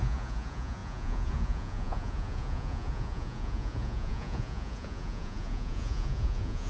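Tata Punch driving over a rough unpaved track: a steady low engine and road rumble with an occasional light knock.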